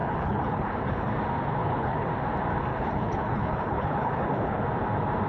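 Steady road and wind noise from a car driving at speed.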